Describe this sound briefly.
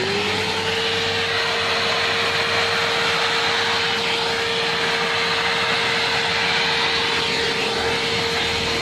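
Multipro 3-in-1 wet/dry vacuum cleaner switched on.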